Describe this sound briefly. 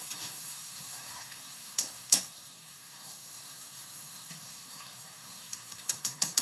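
Potato cubes frying in hot oil with a steady sizzle, while a wire spider strainer scoops them out and clinks against the metal pan a few times.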